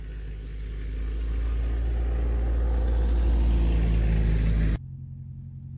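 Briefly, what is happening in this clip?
Car engine and tyres on a dirt track, a low rumble growing louder as the car approaches.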